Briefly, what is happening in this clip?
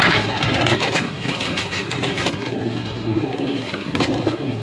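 Domestic pigeons cooing, a continuous overlapping low cooing.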